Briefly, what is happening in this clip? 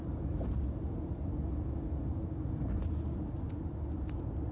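Steady low rumble of a car on the road, heard from inside the cabin.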